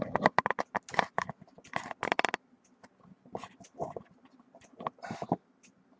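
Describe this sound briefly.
Handling noise as a camera is moved and set up.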